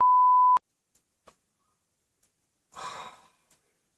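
Two censor bleeps, loud steady high-pitched beeps of about half a second each, blanking out swear words. A short hiss of noise follows about three seconds in.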